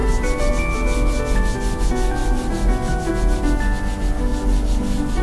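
A watercolour brush scrubbing quickly back and forth on watercolour paper, about five strokes a second, brushing paint over the white sparkle highlights in the painted water to cover them.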